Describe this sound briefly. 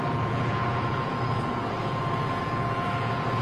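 Freight train passing at speed: steel wheels rolling and cars rattling over the rails, with the deep hum of a Rio Grande diesel locomotive running mid-train.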